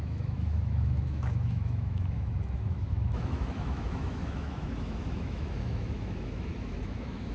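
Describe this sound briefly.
City road traffic: cars driving along a cobbled street over a steady low rumble.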